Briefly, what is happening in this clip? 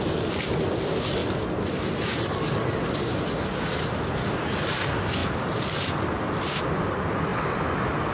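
Fallen autumn leaves rustling and crackling irregularly underfoot as a person shifts and turns in deep leaf litter, over a steady outdoor background hum.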